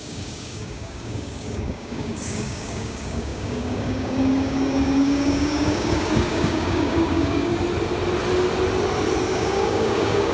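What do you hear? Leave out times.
JR West 201 series electric commuter train pulling away from the platform and running past close by, with rising motor whine and wheel and rail noise as it gathers speed.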